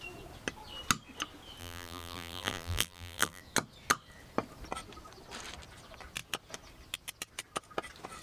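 Meat cleaver chopping snails on a wooden chopping block: a series of sharp knocks, irregular at first and coming more quickly near the end.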